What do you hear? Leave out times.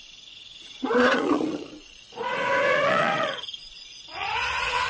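Elephant calls.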